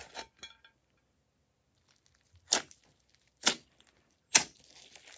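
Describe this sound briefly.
Hands squeezing and stretching a large mass of mixed clay slime.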